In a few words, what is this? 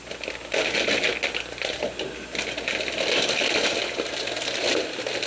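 plastic bag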